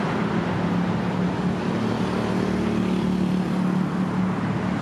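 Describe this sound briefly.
Steady road traffic noise from a busy multi-lane road.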